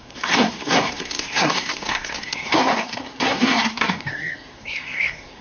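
Clattering, scraping bursts of sheet metal for about four seconds as the metal chimney pipe of a small wood-burning tin stove is handled. A few bird chirps follow.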